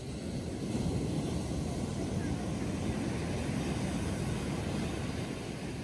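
Ocean surf breaking and washing up the beach, a steady low rush that grows louder about half a second in, with wind on the microphone.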